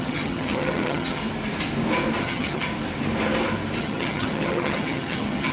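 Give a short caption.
Screw-type oil expeller running while pressing mustard seed: a steady mechanical hum with a continual rapid clatter of metal knocks and clicks.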